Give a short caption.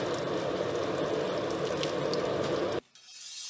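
Red-hot steel blade, coated in furnace cement, quenched in a tank.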